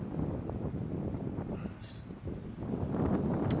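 Gusty wind buffeting the microphone, a rough low rumble that swells and eases, dipping about halfway through.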